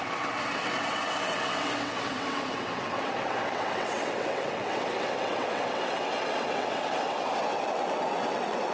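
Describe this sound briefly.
A Class 66 two-stroke diesel locomotive passes at speed.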